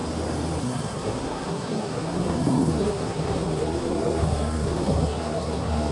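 Aerosol spray can of clear acrylic coating spraying in a steady hiss.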